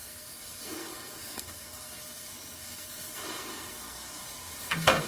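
Shredded paper rustling as it is pushed into a vertical baler's feed chamber, then the baler's metal front door is shut with a sharp bang about five seconds in, over a steady hiss.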